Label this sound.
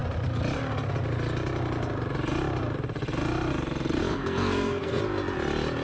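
motorcycle engine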